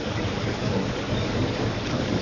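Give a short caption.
Steady heavy rain with several low rolls of thunder rumbling in and fading away: a thunderstorm.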